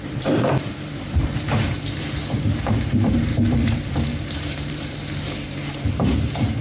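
Chopped mushrooms and onion frying in a non-stick pan over low heat, stirred with a utensil that scrapes and taps against the pan several times, about a second in, around the middle and near the end.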